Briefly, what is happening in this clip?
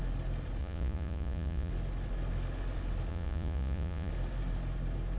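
Hi-Max ultralight airplane's engine and propeller droning steadily in flight, heard from inside the cockpit.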